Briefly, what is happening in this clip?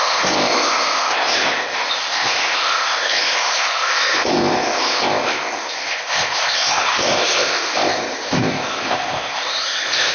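Radio-controlled model car running on a carpet track: its motor whine rises and falls with the throttle over the hiss of its tyres, with sharp knocks as it lands off jumps and hits the kerbs.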